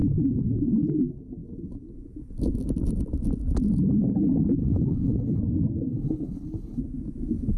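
A diver's breathing regulator underwater, exhaled air bubbling out past the camera as a low rumble in two long surges, the first ending about a second in and the second rising about two and a half seconds in.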